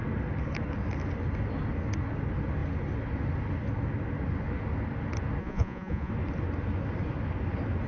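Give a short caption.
Steady road and engine noise inside a moving car's cabin, deep and unchanging, with a few faint clicks.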